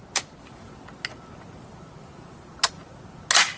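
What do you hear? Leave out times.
Several small metallic clicks and clacks as the Chiappa M1-9 carbine's action is worked by hand to clear a failure to feed.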